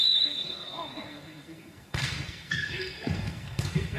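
A short referee's whistle at the start, then a volleyball struck on the serve about two seconds in, followed by more ball hits during the rally, with voices echoing in a large gym.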